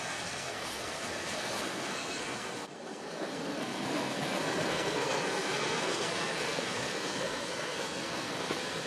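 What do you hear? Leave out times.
Freight cars of a CN manifest train rolling past, wheels clacking over the rail joints.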